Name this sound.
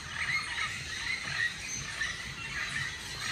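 birds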